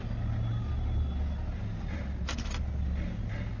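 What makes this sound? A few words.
bowl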